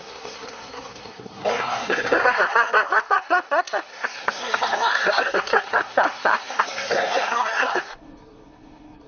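A person laughing hard in rapid bursts over a background of water noise. About seven and a half seconds in, the sound cuts off abruptly to a steady low hum.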